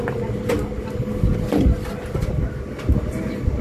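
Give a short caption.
Hand soldering on a circuit board: a few sharp clicks as metal tweezers and a soldering iron touch the component and board, over a steady low hum and rumble of background noise.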